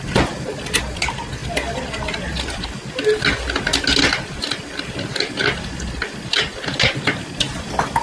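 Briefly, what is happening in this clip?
Small, irregular clicks and taps of a screwdriver and fingers working wires into a transmitter board's screw terminals inside a plastic switch enclosure.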